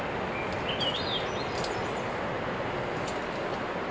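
Steady low background noise, with a bird giving a short run of rising chirps about a second in, and a few faint ticks.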